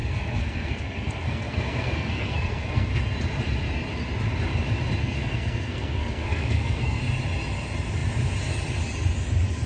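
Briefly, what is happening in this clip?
Loaded container freight cars rolling past on steel rails.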